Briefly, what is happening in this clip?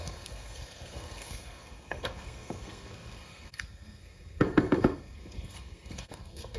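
Liquid poured from a bowl into a metal cooking pot in a long, steady pour.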